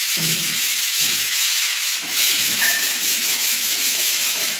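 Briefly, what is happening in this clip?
Sandpaper on a hand sanding block rubbing over wall putty, a steady hiss of hand sanding.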